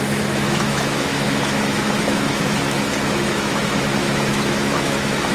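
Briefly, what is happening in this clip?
HHO electrolysis generator running at about 36 amps, its electrolyte and gas fizzing and bubbling steadily.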